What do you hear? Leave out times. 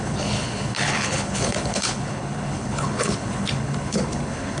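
Small clicks and taps of fluted wooden dowels being pushed and twisted into the holes of a particleboard furniture panel.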